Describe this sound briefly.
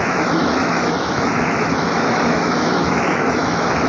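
Steady crowd noise from a packed baseball stadium, heard through a 1949 AM radio broadcast recording.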